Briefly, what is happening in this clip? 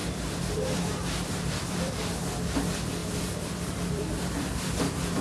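Cloth duster wiping marker writing off a whiteboard, in repeated back-and-forth rubbing strokes, over a steady low hum.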